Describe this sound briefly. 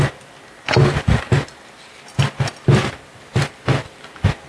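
Hands handling split eggplants on a plate.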